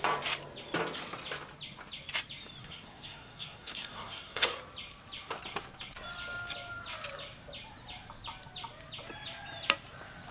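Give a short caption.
Farmyard chickens clucking.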